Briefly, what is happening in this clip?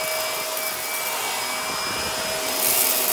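Blue upright bagless vacuum cleaner running steadily on carpet with a motor whine.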